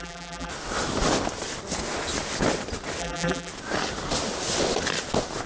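Nylon sleeping bag rustling and swishing as it is spread out and smoothed over an inflatable sleeping pad on a tent floor, with a couple of sharp taps near the end.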